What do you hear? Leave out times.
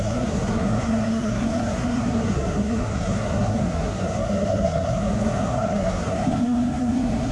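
FPV quadcopter's electric motors and propellers whining steadily.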